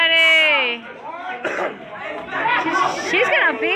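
Speech: people talking in a hall, with a long drawn-out call in the first second that falls slowly in pitch.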